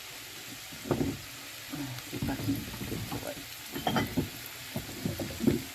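Vegetables and meat sizzling in a cast-iron skillet, a steady frying hiss. From about a second in, a slotted spoon stirring them makes short, irregular scrapes and knocks.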